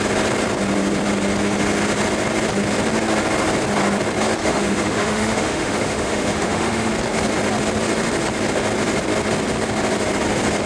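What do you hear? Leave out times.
Suzuki Burgman 400 scooter's single-cylinder engine droning steadily at motorway speed under a constant rush of wind, the hum dipping briefly a few times.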